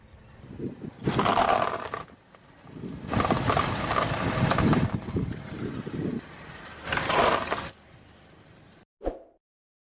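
Car tyre rolling over and crushing small plastic containers and crunchy things on asphalt: cracking and crunching in three bouts, the longest in the middle. A brief knock near the end.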